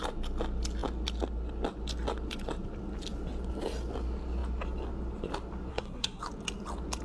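Close-miked chewing and biting of cold boneless chicken feet, with many small sharp, wet clicks and crunches several times a second over a steady low hum.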